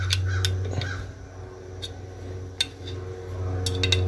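A few light metallic clicks and ticks as a steel linkage rod is worked back and forth in the hole of a Case Ingersoll tractor's travel control lever, a tight fit with little play. A steady low hum sounds underneath.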